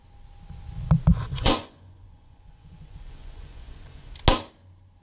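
Two shots from a Charter Arms Off Duty .38 Special snub-nosed revolver firing light-recoil 90-grain Hornady Critical Defense Lite rounds, about three seconds apart. Each is a single sharp report. Two shorter, sharp cracks come just before the first shot.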